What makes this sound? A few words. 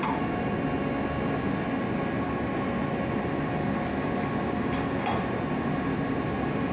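CNC mill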